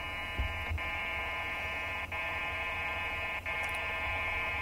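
VARA FM modem drive-level calibration signal heard through a second handheld radio tuned to the same frequency. It is a dense chord of many steady tones, sent in repeated bursts of about 1.3 s, each separated by a brief gap, with the audio level gradually increasing from burst to burst.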